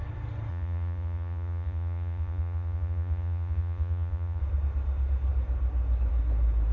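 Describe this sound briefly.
Distant G class diesel-electric locomotive hauling a freight train, approaching head-on: a low engine drone that grows steadily louder as it nears.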